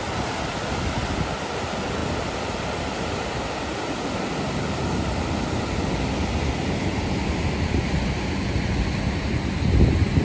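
White water rushing out of a dam's open floodgates in spring flood, a steady roar of churning river water. Near the end a brief low rumble of wind hits the microphone.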